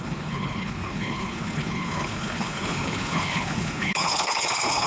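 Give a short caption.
Heavy vehicle engine running with a reversing alarm beeping at an even pace.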